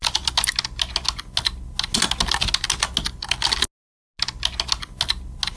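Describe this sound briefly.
Computer keyboard typing.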